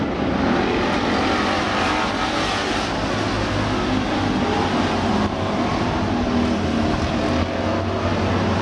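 A field of dirt-track street stock race cars running together at racing speed around the oval: a loud, steady blend of several engines.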